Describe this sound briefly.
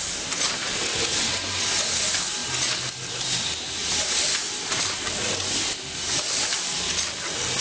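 Heidelberg T 10x15 Windmill platen press running under power and foil stamping, a steady rhythmic mechanical clatter of many clicks and knocks.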